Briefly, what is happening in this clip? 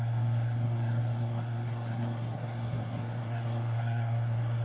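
New Holland combine harvester running steadily as it cuts and threshes rice, a loud, even low engine drone with only gentle swells in level.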